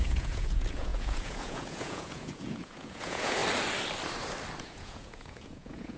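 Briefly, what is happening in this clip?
Skis scraping over chopped-up piste snow in swells that come and go turn by turn, with gusts of wind buffeting the microphone.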